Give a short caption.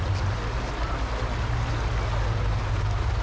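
Wind buffeting a GoPro action camera's microphone while riding a bicycle: a low rumble that flutters unevenly.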